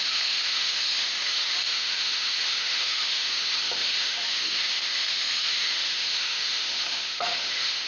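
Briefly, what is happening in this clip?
Crushed ginger and garlic sizzling in hot oil in a nonstick frying pan while being stirred with a wooden spatula.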